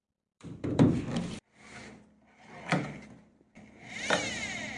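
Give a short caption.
Plastic and metal handling noises from a washing machine being put back together: short clatters and rubs of the wiring loom and plastic panels, coming in separate bursts.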